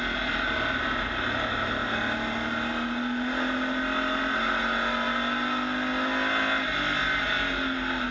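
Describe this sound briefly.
Pro Truck race engine at racing speed on a short oval, heard onboard.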